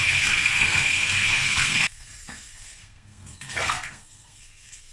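Water in a bathtub, a loud steady rush for about two seconds that cuts off suddenly. About four seconds in comes a short swish as a plastic motorcycle airbox is scrubbed with a soapy sponge.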